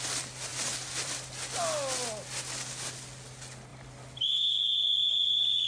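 Sharp cracks of a split training stick, with two falling-pitch calls, then a single loud, steady whistle blast of about a second and a half near the end.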